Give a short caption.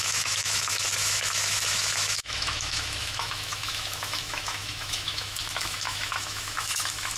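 Crumbed fish strips frying in hot oil in a pan: a steady, crackling sizzle over a low, even hum.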